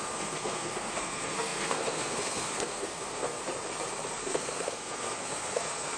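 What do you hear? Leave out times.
Zetor Proxima Power 120 tractor's diesel engine running as it tows a ZREMB ZDH 300 road grader, the grader's blade scraping through loose gravel with a steady crunching and rattling of stones.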